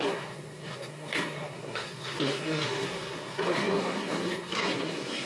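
Roller skates knocking and thudding on the floor, several sharp knocks a second or more apart, over a faint steady hum.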